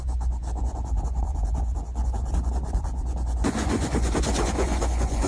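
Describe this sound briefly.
Pencil scratching on paper while drawing fur. First come many quick short strokes.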